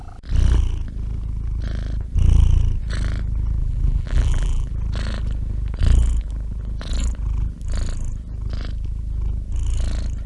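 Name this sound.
cat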